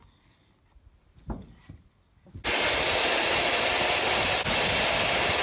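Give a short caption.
A power saw cutting wood in a series of loud bursts, each with a falling whine. After a short quieter stretch with a few scattered knocks, a table saw runs steadily and loudly, its pitch rising and falling slowly with the load.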